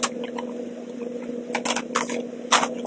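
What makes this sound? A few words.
wrapping paper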